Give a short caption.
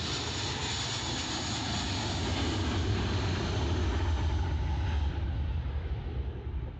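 Twin jet engines of a JetBlue Airbus airliner at takeoff power during its takeoff roll and liftoff.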